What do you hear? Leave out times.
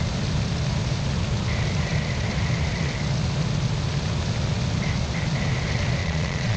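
Flex-wing microlight trike in flight: its pusher-propeller engine runs steadily under a constant rush of wind on the wing-mounted microphone. A thin high whine cuts out and returns several times.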